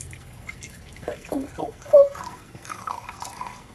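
Sherry poured from a bottle into a measuring cup: several gurgling glugs about one and a half seconds in, then a steadier trickling pour.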